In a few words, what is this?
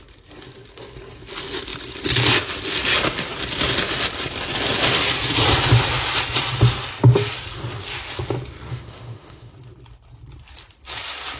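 wrapping paper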